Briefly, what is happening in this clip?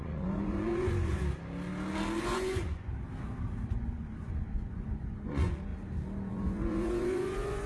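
Audi RS7's twin-turbo V8 through an Armytrix aftermarket exhaust, revving: the pitch climbs and drops back several times.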